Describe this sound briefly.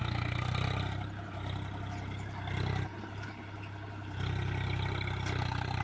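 Swaraj 735 FE tractor's three-cylinder diesel engine running steadily under load as it pulls a tine cultivator through wet soil.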